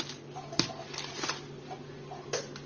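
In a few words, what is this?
wrapper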